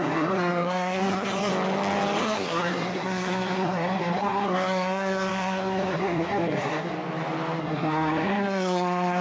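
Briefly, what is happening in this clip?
Audi TT Cup race cars' turbocharged four-cylinder engines running hard at full throttle, the pitch climbing through each gear and dropping back at the shifts, with more than one car's engine heard at once.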